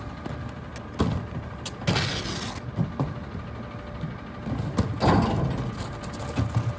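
Plastic trash carts being tipped by hand and banged against the metal container on a garbage truck's front forks: several knocks and thuds, twice with a short clatter of trash spilling out. A steady truck engine idle runs underneath.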